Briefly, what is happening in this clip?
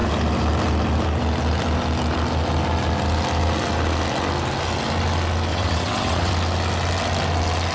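Lifted mud truck's engine running under load as it churns through a mud pit.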